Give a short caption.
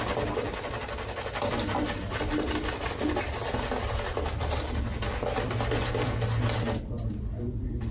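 Shaving brush face-lathering.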